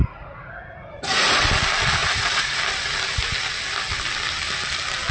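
Chopped cabbage, capsicum and coriander tipped into hot oil in a kadhai: a loud sizzle starts suddenly about half a second in and goes on steadily as the vegetables fry.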